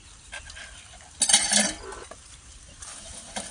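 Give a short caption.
Wet squelching and handling noises as hands pull the guts out of a catfish's opened belly over a basin of water.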